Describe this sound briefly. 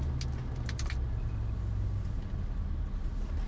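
Road and engine noise inside a moving car's cabin: a steady low drone, with a few faint clicks and rustles.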